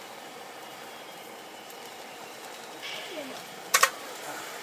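Steady running noise of model trains on a large layout, with a sharp double click about four seconds in.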